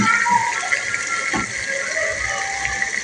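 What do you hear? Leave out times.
A steady, water-like rushing hiss, with a few soft knocks.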